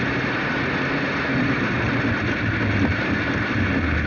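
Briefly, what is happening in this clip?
Small racing engine of a winged dirt-track sprint kart running hard at race speed, heard onboard.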